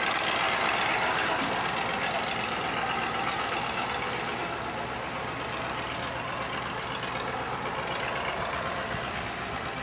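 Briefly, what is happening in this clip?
Steady outdoor background noise of city traffic, an even rumble and hiss with no distinct events.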